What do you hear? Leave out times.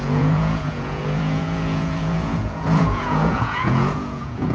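Chevrolet Camaro doing donuts in a burnout: tyres squealing and skidding on the pavement while the engine revs up and down again and again.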